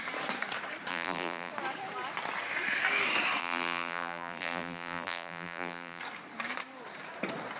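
Ice hockey play: skate blades scraping and carving on the ice, loudest about three seconds in, with sharp clicks of sticks and puck scattered throughout and voices shouting across the rink.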